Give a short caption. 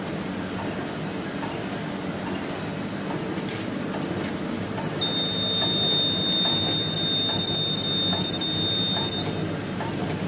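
A machine running steadily with a loud mechanical clatter.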